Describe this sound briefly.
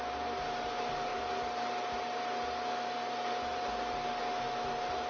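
Self-emptying dock of a Verefa V60 Pro robot vacuum running its suction motor to pull dirt out of the robot's dustbin into the dock's bag.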